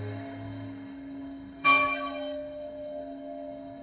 Cuines, the bells, 7am.
Minidisc recording from 1999.